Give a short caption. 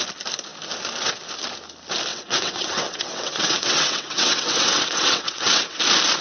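Plastic bag crinkling and rustling in the hands as a motorcycle flywheel rotor is wrapped in it.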